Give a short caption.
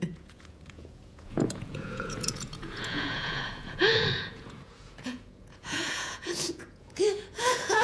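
A woman's breathy vocal sounds: several short gasps and sighs in bursts.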